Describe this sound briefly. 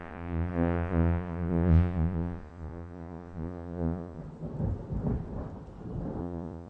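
Thunder rumbling: a sudden loud start that rolls on in irregular swells, fading slowly.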